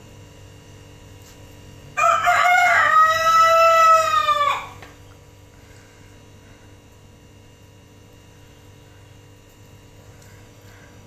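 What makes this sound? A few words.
rooster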